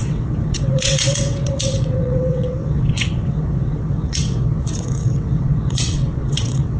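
Metal haptic coin fidget clicking through its detents as it is turned: a quick run of sharp clicks about a second in, then single clicks spaced about a second apart.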